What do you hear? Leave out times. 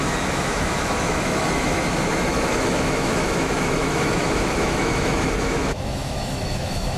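Four jet engines of an Ilyushin Il-76 cargo plane at takeoff power: a steady dense rush with a high whine.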